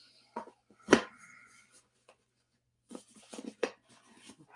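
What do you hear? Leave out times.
Boxed knives and their packaging handled on a desk.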